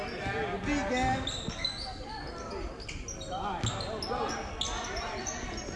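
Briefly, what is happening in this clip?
Basketball bouncing on a hardwood gym floor as players dribble, with repeated sharp knocks, amid sneaker squeaks and spectators' voices echoing in a large gym.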